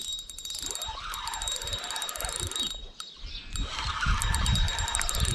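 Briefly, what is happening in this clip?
Fishing reel being wound in, a fast fine ticking.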